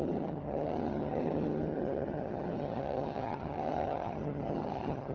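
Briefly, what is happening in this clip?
Skateboard wheels rolling over the asphalt of a pump track.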